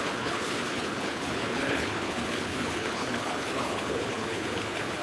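Model trains running on a layout's metal track: a steady clattering rattle of small wheels on rail joints and whirring mechanisms.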